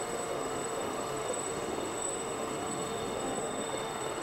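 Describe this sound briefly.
Helicopter cabin noise: a steady engine-and-rotor rush with a high turbine whine.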